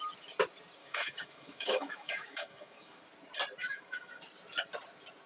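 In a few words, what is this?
spatula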